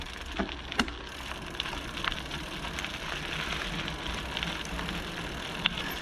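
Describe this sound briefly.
Wind rushing over the camera microphone and tyres crunching over gravel as a Scott Spark Comp mountain bike coasts downhill, with scattered clicks and rattles from the bike.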